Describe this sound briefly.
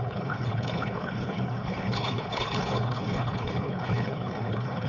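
Steady rush of wind and road noise on a bicycle-mounted camera while riding.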